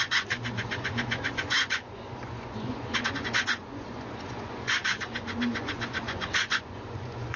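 Three quick runs of small sharp clicks and scratches from a sun conure working food in its beak, with one lone click near the end.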